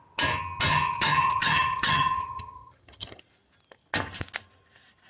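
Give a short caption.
Hammer blows driving a rag-wrapped wooden block against a 2016 Dodge Charger Hellcat's stock exhaust tip to loosen it on the pipe, each hit leaving the metal tip clanging and ringing. The blows come in bursts of several quick strikes with short pauses between.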